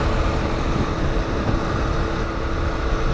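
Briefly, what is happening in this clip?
Yamaha Lander 250's single-cylinder engine running steadily at cruising speed, heard under heavy wind rush on a helmet-mounted camera.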